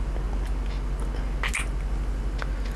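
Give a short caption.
Kissing sounds.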